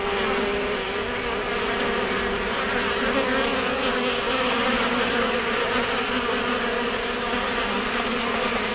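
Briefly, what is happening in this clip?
A cast swarm of honeybees buzzing steadily at a top-bar hive entrance as the colony settles into its new hive, with workers fanning their wings at the entrance.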